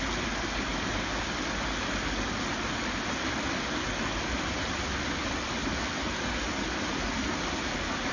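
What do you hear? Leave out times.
Heavy rain falling onto flooded pavement: a steady, even hiss of drops splashing into standing water, with runoff flowing across the surface.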